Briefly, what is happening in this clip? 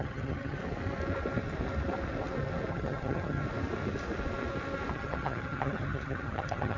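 Electric unicycle (Veteran Sherman) riding along asphalt: wind buffeting the microphone over tyre rumble, with a faint steady whine from the hub motor.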